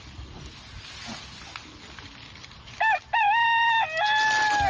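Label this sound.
rooster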